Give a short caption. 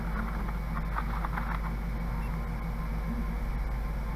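Handling noise from unpacking a 3D printer kit: a clear plastic bag of small parts crinkling and rustling, and hands shifting parts in the foam packaging, in irregular bursts with a few sharp clicks. A steady low hum runs underneath.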